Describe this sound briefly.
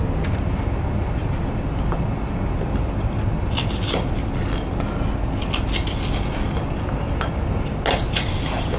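Hook knife cutting shavings from the hollow of a birch wooden cup (kuksa): short, irregular scraping strokes with pauses between.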